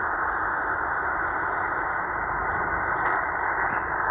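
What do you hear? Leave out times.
Sihuadon D-808 shortwave receiver's speaker giving a steady, muffled hiss of static on an empty CB frequency in single sideband: no signal, only band noise.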